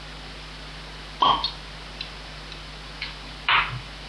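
Two sharp taps about two seconds apart, the first with a brief ring, with a few faint ticks between them, over a faint steady hum.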